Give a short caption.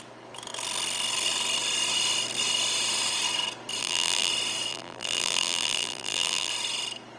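Wood lathe turning a bowl blank while a turning tool cuts the spinning wood: a loud scraping cut in several passes with short breaks, over the lathe motor's steady hum.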